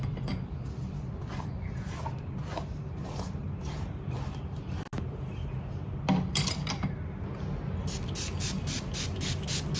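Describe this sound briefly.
Small clicks and knocks of objects being handled, over a steady low hum.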